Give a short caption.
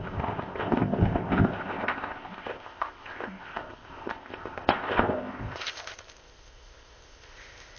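A hooked rainbow trout splashing and thrashing at the lake surface while being played on a spinning rod. The splashes come in bursts.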